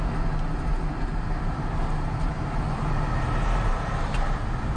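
Engine and road noise heard from inside a delivery truck's cab while driving: a steady low rumble.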